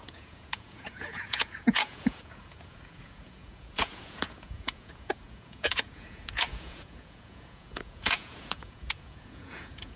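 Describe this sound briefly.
Suppressed .22 LR shots from a Ruger 10/22 with a homemade conical-baffle suppressor, firing CCI Quiet 22 40-grain subsonic rounds at 710 fps.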